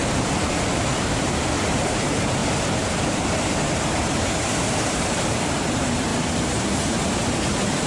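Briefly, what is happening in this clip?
Heavy surf from a rough sea breaking over rocky shore: a continuous rushing noise with no separate wave crashes standing out.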